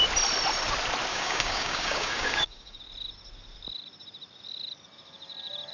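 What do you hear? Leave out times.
River water rushing over rocks, with a few short bird chirps.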